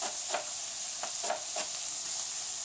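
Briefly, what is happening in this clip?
Knife chopping spring onions on a plastic cutting board in quick, uneven strokes, over the steady sizzle of bacon and red pepper frying in a pan.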